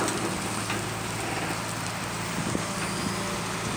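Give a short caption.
Tracked hydraulic excavator's diesel engine running steadily under load as its bucket digs into gravelly soil, with scraping, cracks and crunches of stones and a few louder rushing bursts.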